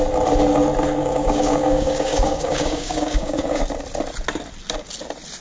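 Skateboard wheels rolling down a concrete water slide inside a tunnel: a steady rumble with a hum that fades over the last couple of seconds as the board slows to a stop, with a few knocks near the end.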